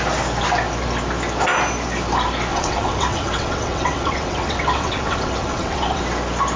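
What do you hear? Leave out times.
Water dripping and trickling into an aquarium.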